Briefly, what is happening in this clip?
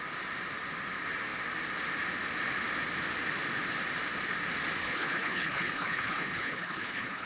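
Steady engine and road noise of a moving vehicle, with wind on the microphone, swelling and easing as it goes.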